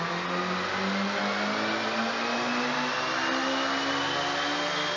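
Turbocharged four-cylinder Rex racing engine in a full-load dyno pull, revs climbing steadily toward 9000 rpm.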